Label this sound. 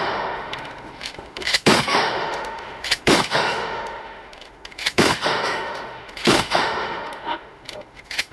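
gunshots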